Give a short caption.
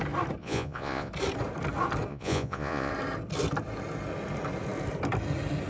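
Cricut Maker cutting machine running a cut: the tool carriage's motors whirring in short changing runs as the head moves along its rail, with frequent sharp irregular clicks, while the blade cuts a design out of card.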